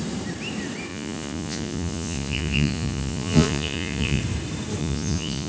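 Honeybees buzzing in a steady hum around a bee-covered frame lifted out of an open hive, with one light knock a little under three and a half seconds in.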